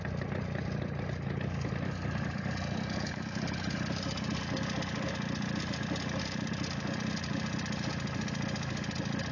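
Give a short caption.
Jawa 350 Deluxe's two-stroke twin-cylinder engine idling steadily, running again after long standing.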